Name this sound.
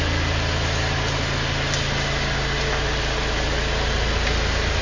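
car door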